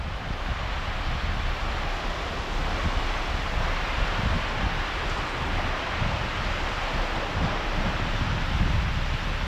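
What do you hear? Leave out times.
Steady rush of sea surf and wind, with wind buffeting the microphone as a low rumble.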